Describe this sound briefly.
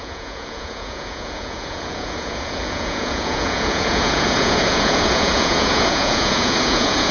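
Freight train hauled by an NMBS class 28 electric locomotive approaching and passing.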